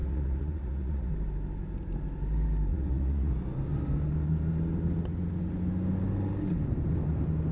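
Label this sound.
motorcycle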